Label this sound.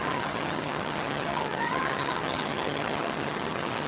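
animal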